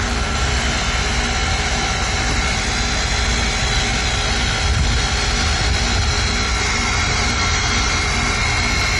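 Outdoor unit of a 1981 Bryant heat pump running: the fan and compressor make a steady drone with a low rumble and faint steady hum tones. A few louder low rumbles come about four and a half to six seconds in.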